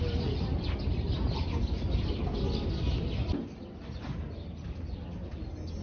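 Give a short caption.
Many small birds chirping at once over a low background murmur.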